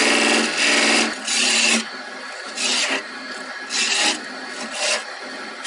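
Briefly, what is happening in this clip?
Chisel cutting grooves into a pale wood spindle spinning on a wood lathe.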